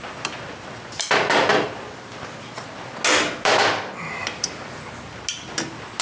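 An open-end wrench and the chrome clutch release cover clinking and scraping while the wrench is set on the clutch cable's threaded fitting to unscrew it. There are several sharp metallic clinks, with the loudest clanks a bit over three seconds in.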